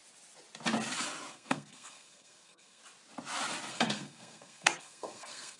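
Plastic detergent drawer of a Bosch Maxx 40 WFC 2445 washing machine being slid out and pushed back: two sliding scrapes, with sharp knocks and clicks between them.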